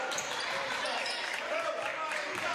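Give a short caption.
Basketball being dribbled on a hardwood gym floor during a game, under a steady mix of overlapping voices from players and spectators, with the echo of a large gymnasium.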